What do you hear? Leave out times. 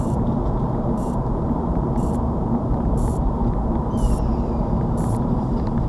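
Road and engine noise inside a moving car, as picked up by its dashcam.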